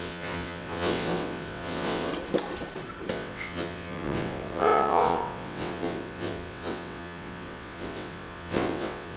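Irregular knocks and clinks of charcoal and metal in a steel charcoal grill, with one short animal call about four and a half seconds in.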